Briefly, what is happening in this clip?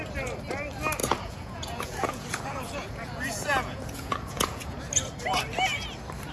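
Sharp pops of pickleball paddles striking a plastic ball, irregularly spaced through a rally, over voices of players talking on the surrounding courts.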